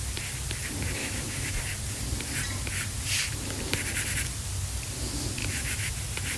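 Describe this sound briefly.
Stylus drawing on a tablet's glass screen: a series of faint short scratching strokes.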